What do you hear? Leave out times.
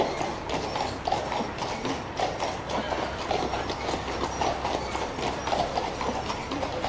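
Horse hooves clip-clopping with the rattle of a heavy wooden wagon's iron-rimmed wheels, a dense, steady clatter of many small knocks.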